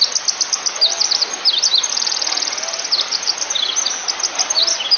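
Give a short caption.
Wren singing: three long, rapid bursts of very high, fast trills and warbles.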